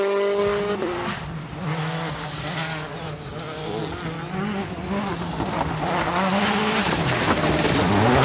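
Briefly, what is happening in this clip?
Rally cars' turbocharged 1.6-litre four-cylinder engines at full throttle, revving up through the gears. Each rise in pitch breaks off at a gear change, and sharp cracks and clicks are scattered through.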